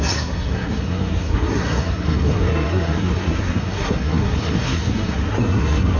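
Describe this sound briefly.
Norfolk Southern freight train's covered hopper cars rolling past close by: a steady low rumble of wheels on rail, broken by short high-pitched wheel squeals and occasional clanks.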